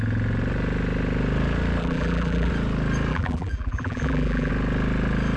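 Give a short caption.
ATV engine running as it is ridden, its note stepping up and down several times with the throttle.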